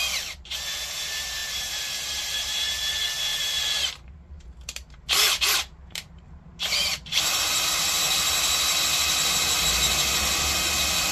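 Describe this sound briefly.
Bosch cordless drill boring out a stripped head-bolt hole in the engine block with a 13/32-inch bit, making room for a HeliCoil thread insert.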